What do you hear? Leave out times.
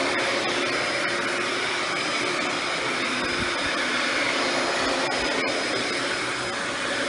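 Dyson DC14 Animal upright vacuum running on carpet, its 12-amp motor giving a steady whine with the brush roll engaged as it is pushed and pulled.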